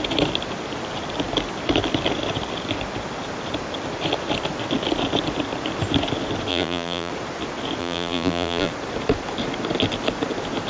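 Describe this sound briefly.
Close-recorded karakane flower longhorn beetles (Gaurotes doris) on a flower head during courtship and mating: irregular scratchy rasps and small clicks.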